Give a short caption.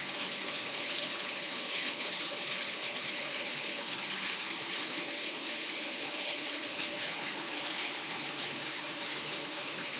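Stone-cutting saw running steadily as it cuts a block of black fossilized marble: a loud, constant machine noise with a steady hum and a high hiss.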